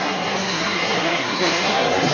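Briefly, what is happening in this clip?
Automatic flange forging line with mechanical and electric screw presses and handling robots running: a loud, steady industrial din with a faint steady whine, broken irregularly by a dozen or so short, sharp hisses.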